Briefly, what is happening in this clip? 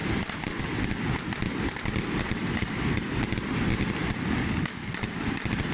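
Rows of multi-shot firework cakes on a street firing continuously: a dense, unbroken stream of cracks and pops from shells launching and bursting.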